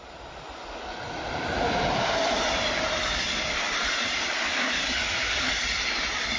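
DB Class 143 electric locomotive and five double-deck coaches passing at speed, wheels running on the rails. The noise swells over about two seconds, holds loud, then starts to fade near the end.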